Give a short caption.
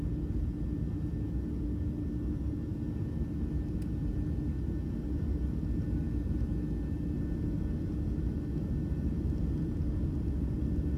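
Boeing 737-700's CFM56-7B engines heard from inside the cabin as the jet rolls along the ground: a steady low rumble with a faint steady whine over it.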